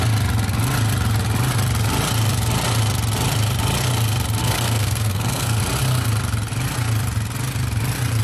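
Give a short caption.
Honda CG 125's single-cylinder pushrod engine kick-started, catching at once and running.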